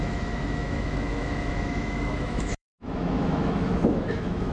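Munich S-Bahn electric train running, a steady rumble with a high, even whine over it. It cuts off abruptly about three seconds in, and a different steady rumble follows without the whine.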